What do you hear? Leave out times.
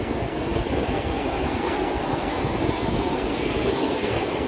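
Ocean surf breaking and washing up the beach, a steady rushing that swells and eases, with wind rumbling on the microphone.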